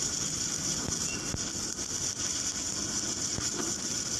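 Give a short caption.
Submerged arc welding tractor running along a seam on steel plate, the arc buried under granular flux fed from its hopper: a steady mechanical hum with a constant high hiss.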